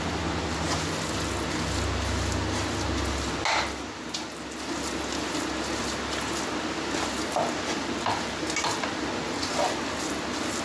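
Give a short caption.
A spatula stirs a coconut, milk and ghee mixture in a non-stick kadai, with irregular clicks and scrapes against the pan over a steady sizzle.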